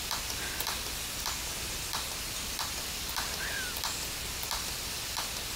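A computer mouse clicking about nine times, at a rough rhythm of one click every two-thirds of a second, stopping a little past halfway. A faint low hum sits underneath.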